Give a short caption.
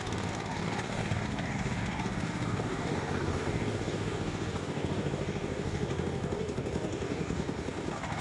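Single-cylinder diesel engine of a công nông two-wheel tractor running with a rapid, steady chugging beat while it pulls a trailer of logs.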